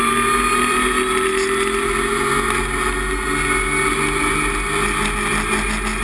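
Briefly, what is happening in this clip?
Datsun 260Z race car's straight-six engine running hard, heard from inside the cabin.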